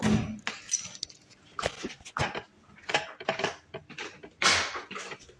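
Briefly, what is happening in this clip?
Keys jangling on a keyring and a door lock clicking as a key is turned in a wooden door, with knocks of the door being handled.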